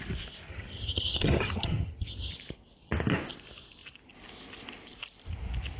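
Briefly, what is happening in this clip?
Hands handling metal parts on a cardboard-covered bench while fitting a clutch master cylinder to a pedal box: irregular clicks, taps, scrapes and rustling, with a few sharper knocks.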